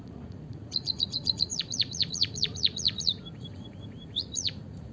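Munia (emprit) singing: a fast run of high chirps turns into a string of high notes that each sweep steeply downward, followed by a few softer short notes and two loud closing chirps near the end.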